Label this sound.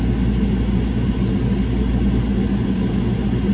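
diecast model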